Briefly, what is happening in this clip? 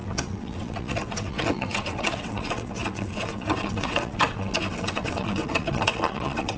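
Ratcheting spanner clicking in quick runs on a nut at the car horn's mounting bracket, over a steady low hum.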